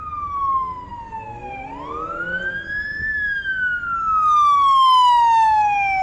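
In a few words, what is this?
siren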